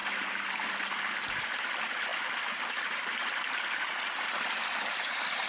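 Small forest stream running over stones, a steady trickling rush of water close by.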